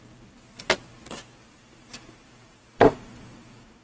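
Two light taps from tarot cards being handled on the table: a faint click about a second in and a sharper tap about three seconds in, otherwise quiet.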